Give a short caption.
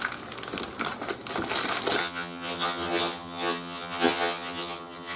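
Plastic packaging being handled: a plastic mailer bag torn open.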